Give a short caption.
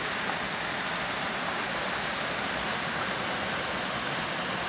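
Forest stream rushing over rocks and pouring in a small waterfall over a fallen log: a steady, full rush of water.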